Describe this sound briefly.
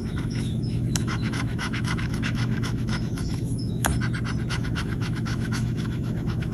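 Plastic scratcher tool scraping the coating off a paper scratch-off lottery ticket in quick, repeated strokes.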